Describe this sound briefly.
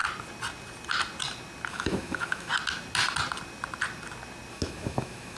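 Small hard-plastic toy playhouses and their tiny furniture pieces being handled and folded shut: irregular clicks, taps and light rattles of plastic on plastic.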